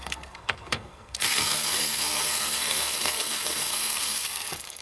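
Cordless power tool turning out a bolt through a socket extension: a few light metal clicks, then about a second and a half in the motor runs steadily for about three seconds and winds down with a quick rattle of ticks.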